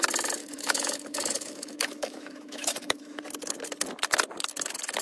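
Socket ratchet clicking in quick runs as an 8 mm screw is backed out.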